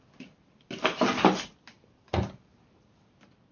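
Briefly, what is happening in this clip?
Handling noises while working on intercom wiring.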